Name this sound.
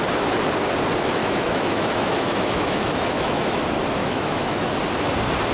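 ocean waves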